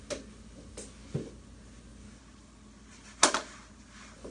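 Mini hockey sticks and ball clacking during knee hockey play: about five short sharp clacks, the loudest about three and a half seconds in.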